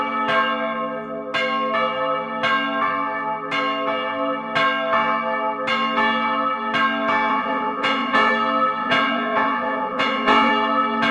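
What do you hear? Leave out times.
Swinging bronze church bells of a motor-driven three-bell peal.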